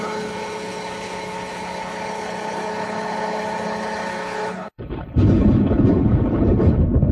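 Hockey arena goal horn giving one long, steady, low blast rich in overtones, which cuts off abruptly about five seconds in. A loud rumbling crash follows at once.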